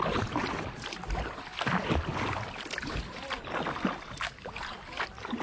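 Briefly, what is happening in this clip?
A kayak being paddled: the paddle blades splash into the water and drip in an irregular run of strokes.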